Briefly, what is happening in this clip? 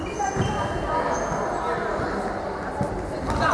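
An indoor football being kicked and bouncing off a hard sports-hall floor, with repeated knocks, amid shouting voices and short high squeaks, all ringing in the large hall.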